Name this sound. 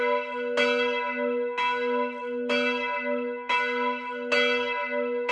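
church bell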